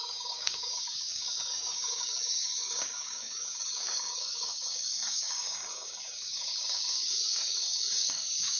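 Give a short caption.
Live-steam model plant of a Stuart beam engine and Stuart 501 boiler under a propane burner, giving a steady high hiss with faint, irregular ticks and clicks.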